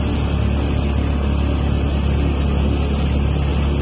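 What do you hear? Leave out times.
Steady engine and road noise from inside a moving open-sided passenger vehicle, with a deep rumble.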